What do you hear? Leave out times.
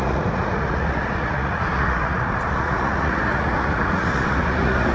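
Steady rumble of vehicle engines running, with road and traffic noise.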